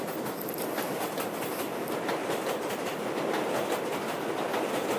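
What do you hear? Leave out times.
New York subway R188 train on the elevated Flushing (7) line moving along the platform and pulling out, its wheels clacking over rail joints with the running noise building steadily louder.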